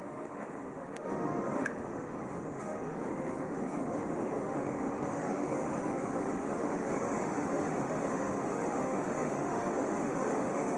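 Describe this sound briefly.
Jet engines and rushing airflow heard inside an Airbus A320's cabin during the climb just after takeoff.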